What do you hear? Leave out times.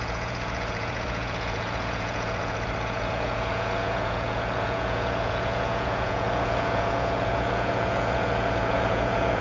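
Antique farm tractor engine running steadily under load while pulling a plow through the soil. It grows gradually louder as the tractor comes closer.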